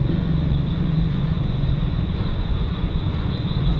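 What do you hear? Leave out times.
Steady rumble of riding along a road: wind on the microphone and road noise.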